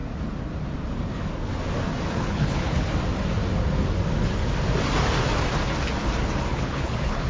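Ocean surf washing in through a rock arch over wet sand, with a steady low buffeting of wind on the microphone. The hiss of the wash swells about five seconds in.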